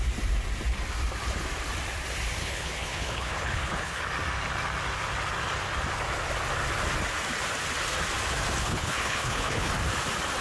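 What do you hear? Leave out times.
Tyres of an off-road vehicle ploughing through water on a flooded dirt track, with a steady rush of splashing and spray.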